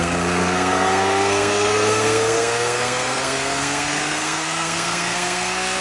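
Porsche 997 GT2's twin-turbocharged flat-six at full throttle on a chassis dyno: the revs climb steadily through one long pull of about seven seconds, then fall away as the throttle is lifted near the end.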